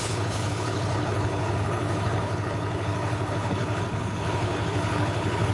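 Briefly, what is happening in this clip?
Lead diesel-electric freight locomotives running with a steady low engine drone and a few steady whining tones as the train creeps slowly forward. Short hisses break in a few times.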